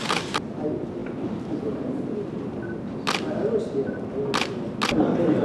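Camera shutters clicking: a quick cluster of clicks at the start, then single clicks about three, four and a half and five seconds in, over faint low talk.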